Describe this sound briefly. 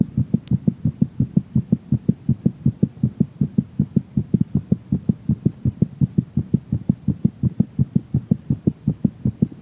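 Human heartbeat of a man who has been drinking alcohol: a steady, unbroken run of low lub-dub beats.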